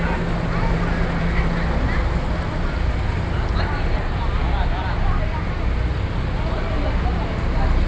富基漁港, New Taipei City - fish market